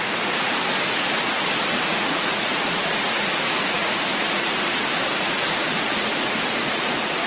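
Waterfall and water cascading down stone steps, a steady, even rushing of falling water.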